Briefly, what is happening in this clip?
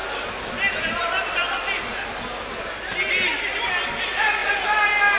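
Football stadium ambience with distant voices shouting and chanting from the pitch and stands.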